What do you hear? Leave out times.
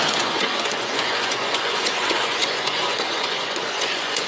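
LGB G-scale model train running on its track, heard from a camera riding on it: a steady whir of wheels and electric motor, with irregular sharp clicks as the wheels pass over the rail joints.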